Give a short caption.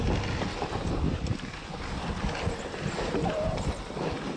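Electric mountain bike descending snowy singletrack, tyres and frame rattling over bumps in a steady low rumble.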